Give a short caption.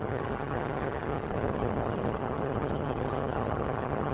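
Steady wind rumble on the microphone of a moving electric bike, mixed with tyre noise on the path and a faint steady tone.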